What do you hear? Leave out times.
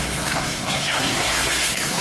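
Muddy pool water splashing and sloshing as a person wades through it and rummages in it by hand.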